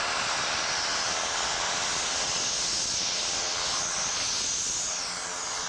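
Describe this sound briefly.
Fairchild Swearingen Metro's Garrett TPE331 turboprop engines running as the aircraft taxis and lines up on the runway: a loud, steady, high whine whose pitch wavers slightly as the aircraft turns and moves.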